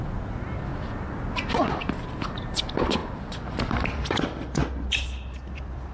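Tennis ball being struck by racket strings and bouncing on a hard court during a rally: a series of sharp hits, thickest about three and a half to four and a half seconds in.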